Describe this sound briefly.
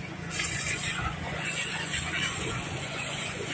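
Hose water jet spraying and splashing onto the mud-caked tracks and undercarriage of a rice combine harvester, over the steady hum of a small engine running.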